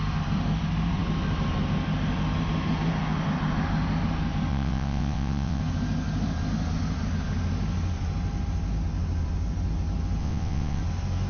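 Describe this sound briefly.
Hot-rodded 1930 Ford Model A coupe driving, its engine running with a steady low drone whose pitch shifts a couple of times.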